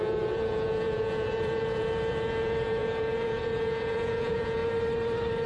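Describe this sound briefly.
Motorcycle engine held at steady high revs, a constant high-pitched drone, with wind rush underneath.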